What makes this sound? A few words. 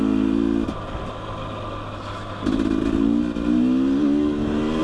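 dirt bike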